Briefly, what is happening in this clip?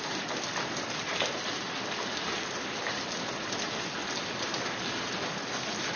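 Steady rain falling, a continuous hiss of drops pattering on surfaces.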